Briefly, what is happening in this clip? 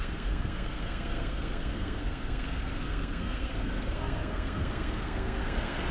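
Road traffic passing alongside the sidewalk.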